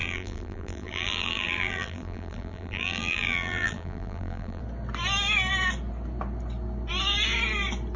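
A domestic cat meowing six times, about two seconds apart: insistent demand meows of a cat begging for food. A short thump comes near the end.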